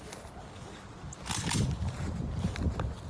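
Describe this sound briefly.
Footsteps of someone walking over dirt and grass, with low wind and handling rumble and scattered sharp clicks.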